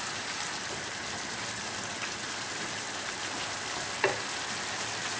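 Minced pork with onion, carrot and tomato paste sizzling steadily in a pan as it stews, stirred with a wooden spatula. One sharp knock about four seconds in.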